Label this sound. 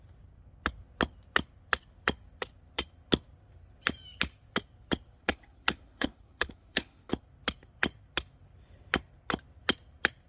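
hatchet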